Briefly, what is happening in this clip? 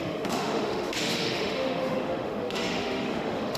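Hard pelota ball being struck bare-handed and smacking off the fronton walls during a rally.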